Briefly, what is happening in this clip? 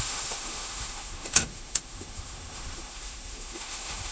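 Water splashing as a moose and wolves move through a shallow stream, over a steady outdoor hiss.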